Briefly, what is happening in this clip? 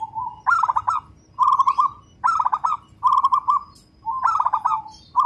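Zebra dove singing: bursts of quick staccato coos.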